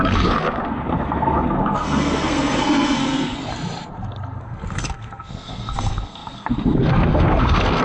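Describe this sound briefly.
Scuba regulator underwater.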